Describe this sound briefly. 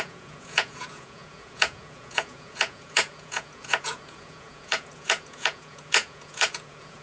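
Chef's knife chopping a red onion on a wooden cutting board: sharp, irregular taps of the blade striking the board, in short runs with pauses between.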